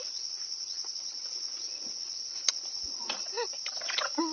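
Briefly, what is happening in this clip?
Steady, high-pitched chorus of insects such as cicadas or crickets.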